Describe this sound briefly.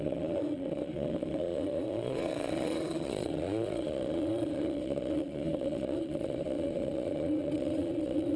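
Sport ATV's engine running hard while riding on sand, its pitch rising and falling over and over as the throttle is worked.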